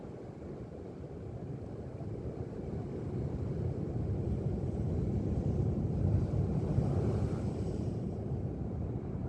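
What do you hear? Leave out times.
Atlantic surf breaking over rocks: a continuous rush of waves that swells and eases.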